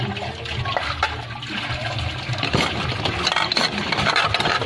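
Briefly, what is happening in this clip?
Water running and splashing while something is washed by hand in a basin.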